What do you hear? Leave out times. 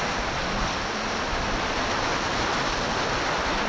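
Rough surf breaking and washing, with wind buffeting the microphone in an uneven low rumble.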